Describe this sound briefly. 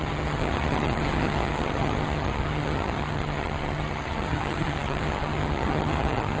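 Small sea waves breaking and washing up on a sandy shore, a steady surf noise.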